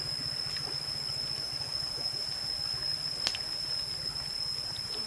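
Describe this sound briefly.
Soup ladled from a metal wok into a bowl.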